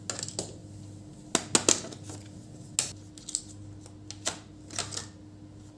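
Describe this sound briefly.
Scattered plastic clicks and clacks of an Acer Aspire V3 laptop being handled: the lid shut, the machine turned over and its bottom cover parts set down.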